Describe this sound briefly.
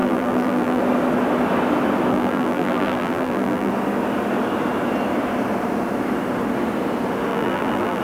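Heavy diesel machinery running steadily.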